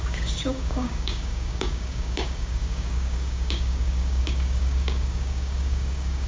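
Light fingernail taps on a smartphone screen, irregular, roughly one a second, over a low steady hum. A faint murmured voice in the first second.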